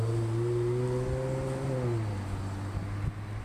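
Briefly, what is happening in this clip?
An unseen engine running and revving.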